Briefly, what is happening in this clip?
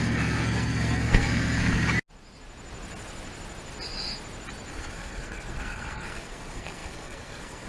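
Motorboat engine running steadily under way with wind and water noise, in three edited stretches, each at a slightly different engine pitch.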